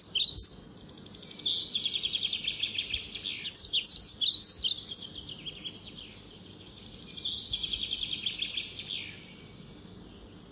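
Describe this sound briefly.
A songbird singing.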